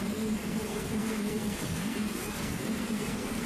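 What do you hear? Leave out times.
Stand-on zero-turn lawn mower running with its engine and cutting deck going, a steady hum that wavers slightly as it drives across the lawn.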